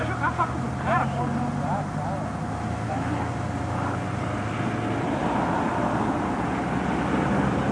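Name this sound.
car engine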